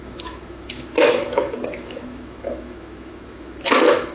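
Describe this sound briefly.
Scattered sharp clicks and knocks of hard plastic being handled, from RC transmitter cases and their wiring being moved by hand. There are five or six louder knocks, some with small clicks close after them.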